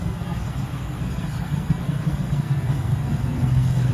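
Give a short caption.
JUKI industrial sewing machine's motor humming steadily.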